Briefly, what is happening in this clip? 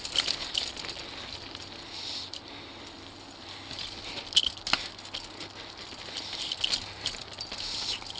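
Mountain bike rolling fast over rocky, gravelly singletrack: the tyres crunch and hiss on the surface while the bike rattles and clicks over the bumps, with scattered sharp knocks.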